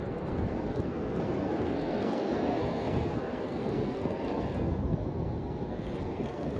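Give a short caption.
Steady rumble of wind on the microphone and ocean surf, while a Penn spinning reel is cranked continuously to wind in a crab snare with a crab on it.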